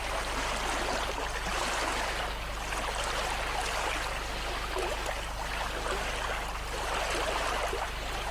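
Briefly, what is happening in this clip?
Small sea waves lapping and washing up onto a stony beach.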